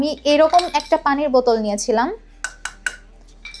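A quick run of about four light metallic clinks, a little past halfway, as a red metal water bottle is picked up and handled.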